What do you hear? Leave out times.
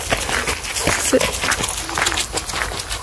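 Footsteps on a paved path, with irregular light steps throughout.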